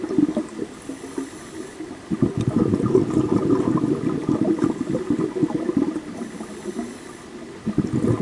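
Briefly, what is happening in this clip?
Scuba regulator breathing heard underwater.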